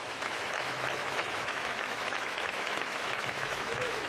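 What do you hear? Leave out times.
Audience applauding.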